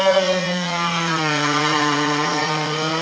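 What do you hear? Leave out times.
Handheld rotary tool grinding at a nut on a motorcycle seat pan.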